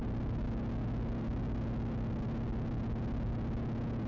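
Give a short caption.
PZL-104 Wilga light aircraft's piston engine and propeller droning steadily in flight, very loud.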